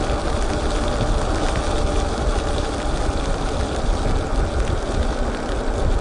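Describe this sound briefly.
E-bike riding on a wet road: wind buffeting the handlebar microphone with a heavy rumble, tyre hiss from the wet pavement, and a faint steady whine from the electric motor.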